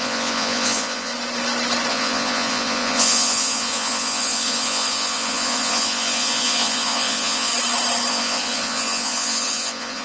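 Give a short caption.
A 4x6 metal-cutting band saw, stood upright as a vertical saw, runs with a steady motor hum under the blade noise while a workpiece is fed into the blade.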